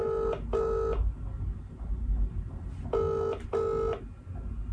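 UK-style telephone ringback tone heard through a mobile phone's loudspeaker: two double rings, each a pair of short buzzy tones, about three seconds apart. It means the outgoing call is ringing at the other end, not yet answered.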